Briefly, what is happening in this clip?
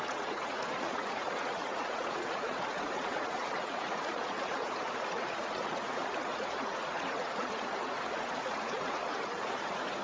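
Steady rushing of a stream: an even, unchanging wash of flowing water.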